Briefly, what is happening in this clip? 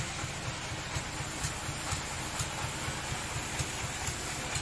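Sawmill's engine-driven band saw machinery running without cutting.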